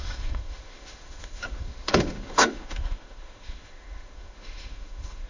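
Steel door of a 1932 Ford five-window coupe being opened: two sharp latch clicks about half a second apart near the middle, over a low rumble.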